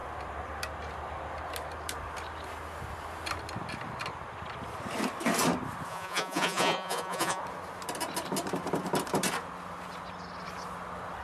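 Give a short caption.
The front cover of an outdoor electrical cabinet is handled and closed.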